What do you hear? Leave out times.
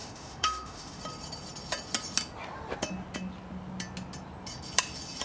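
Wire brush scrubbing loosened paint off the metal legs of a BMX fork: scratchy scraping, broken by irregular sharp clinks where the brush knocks the tubes, some of them ringing briefly.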